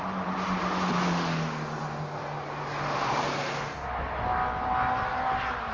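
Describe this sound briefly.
Several racing cars drive past one after another at speed, their engine notes rising under acceleration and dropping in pitch as each goes by. Wind rumbles on the microphone.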